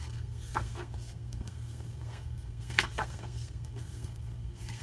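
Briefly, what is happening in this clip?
Paper pages of a photo book being turned and flipped by hand: rustling swishes with a few sharp taps and slaps of paper, over a low steady hum.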